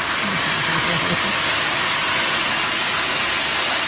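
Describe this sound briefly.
Vacuum cleaner running steadily: an even, loud hiss of air rushing into the hose nozzle as it is run over a cat's fur.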